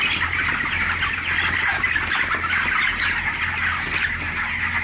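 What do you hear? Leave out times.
A large flock of broiler chickens clucking and cheeping together in a dense, continuous chatter, with a few louder calls standing out now and then.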